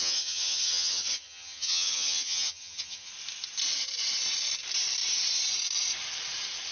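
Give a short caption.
Garden hose nozzle spraying a jet of water onto an iced-up freezer evaporator compartment to melt the ice, a steady hiss.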